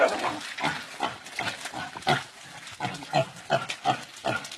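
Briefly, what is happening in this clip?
A pig under attack by dogs, grunting and squealing in rapid, repeated short cries.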